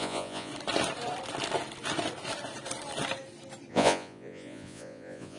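Paper crinkling and tearing as tea bags are pulled out of their sachets and a cardboard tea box is handled, with one sharp knock about four seconds in.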